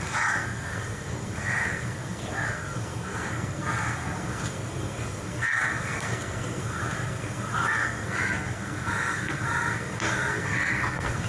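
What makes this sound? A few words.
bird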